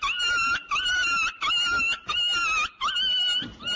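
A dog whining at a high pitch: a run of about seven short whines, each about half a second long and starting with a quick upward slide.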